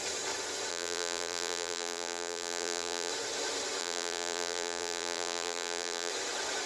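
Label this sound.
hole saw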